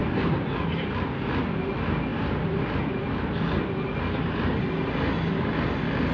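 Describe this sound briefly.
Diesel engine of a Kobelco RK160-2 rough-terrain crane running steadily, with a faint high whine coming and going.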